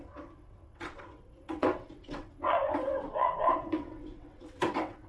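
A dog barking and yelping, loudest for about a second and a half around the middle, with a few sharp plastic clicks as a rubber washer is fitted onto the base of a new toilet syphon.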